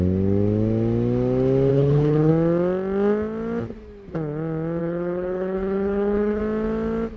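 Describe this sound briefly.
NB2 Mazda Miata's 1.8-litre four-cylinder through a full aftermarket exhaust, heard from inside the cabin. It revs hard in three rising pulls with quick upshifts between them. On lift-off it fires a string of sharp pops and bangs from its pops-and-bangs tune, with a few more cracks as it coasts and cruises.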